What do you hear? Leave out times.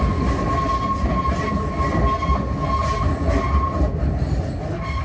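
Enoden 1000-series electric train with nose-suspended traction motors running on curved track: a steady high squeal over a low rumble and repeated clicks of wheels over rail joints.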